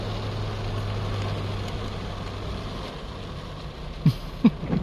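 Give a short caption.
Steady hiss and rumble inside a car driving through floodwater in heavy rain.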